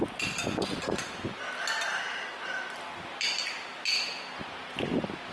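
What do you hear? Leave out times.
Spoons and forks clinking and scraping on ceramic plates during a meal, with a few sharp ringing clinks and softer knocks throughout.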